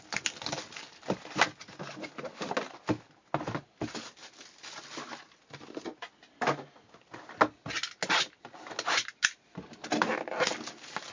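Plastic shrink wrap being torn off a trading-card box and crinkled in the hands, in irregular crackles and short rips with the odd rustle of the cardboard box.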